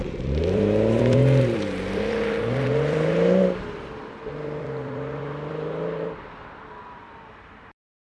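BMW 340i's B58 turbocharged 3.0-litre inline-six accelerating away, revs climbing and dropping at two upshifts, then holding steadier as the car pulls into the distance and fades out.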